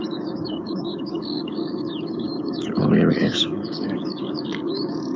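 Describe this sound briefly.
Birds singing continuously, a dense run of quick high chirps and trills over a steady low background hiss.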